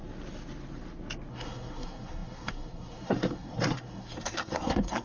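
Steady low vehicle rumble heard from inside a dashcam car. From about three seconds in comes an irregular run of sharp clicks and rattles, the loudest sounds here.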